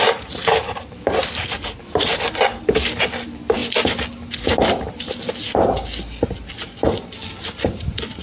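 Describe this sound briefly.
Stone pestle pounding and grinding chillies, garlic and shallots in a flat cobek mortar to make a spice paste.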